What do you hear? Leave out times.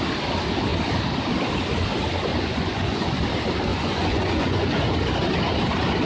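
Muddy floodwater rushing down a street in a torrent.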